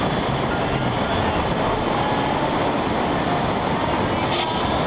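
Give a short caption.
Steady rush of wind and tyre roar from a car driving at highway speed, with wind blowing hard across the outside-mounted camera's microphone.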